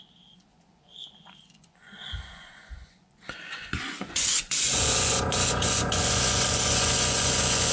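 Airbrush spraying. After a few faint small sounds, a loud, steady hiss of air starts about halfway through, with a steady hum under it. The brush is being sprayed clear because pearl paint was drying on its tip, until the paint comes out again.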